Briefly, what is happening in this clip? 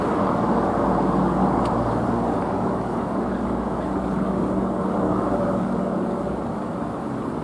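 Light aircraft engine and propeller giving a steady drone, its pitch wandering slightly as the plane flies past.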